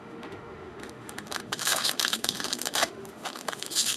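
Foil wrapper of a 2014 Topps Chrome football card pack crinkling and tearing as it is pulled open by hand. The crackling starts about a second in and comes in quick bursts, loudest in the middle and again near the end.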